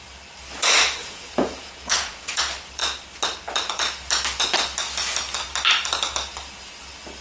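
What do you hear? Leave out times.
Golf practice into a net.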